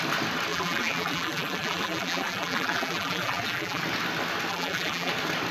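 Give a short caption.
Steady rush of water, with many small splashes and ticks running through it.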